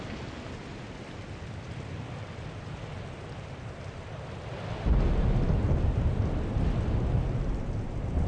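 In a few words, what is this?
ocean surf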